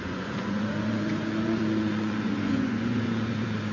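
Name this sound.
motor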